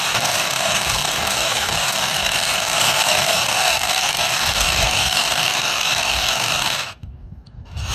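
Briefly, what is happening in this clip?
Electric motor and gearbox of a radio-controlled model Arjun tractor whining steadily while it pulls a spiral roller attachment through sand.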